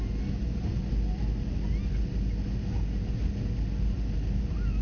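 Steady cabin noise of a Boeing 737-300 on final approach: the low rumble of its CFM56-3 turbofan engines and the rushing airflow, with a faint steady hum over it.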